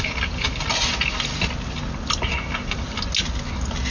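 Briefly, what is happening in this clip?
Close-up chewing of fried chicken and rice, with small wet clicks from the mouth and a low steady hum underneath.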